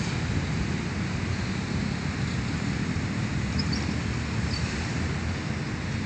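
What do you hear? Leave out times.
Steady rush of distant road traffic, with wind blowing on the microphone.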